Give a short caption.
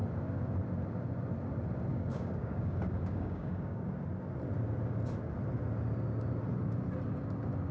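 A road vehicle's engine and tyre noise heard from inside the cabin while driving on a winding highway: a steady low rumble.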